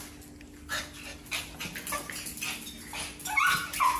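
Maltese dog whimpering and yipping in excited greeting, with two loud short high yelps about three and a half seconds in.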